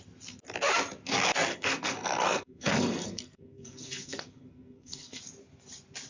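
Handling noise of a padded fabric laptop sleeve and a hard-shell carry-on suitcase: rustling and scraping as the sleeve is pulled out of the suitcase's front pocket, with one heavier thump about two and a half seconds in, then lighter taps and clicks as the sleeve is set against the case.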